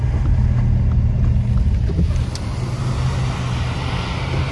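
Car driving slowly on a rain-soaked road, heard from inside the cabin: a steady low engine and road rumble with the hiss of tyres on wet pavement, which grows louder in the second half. A single short click comes about two and a half seconds in.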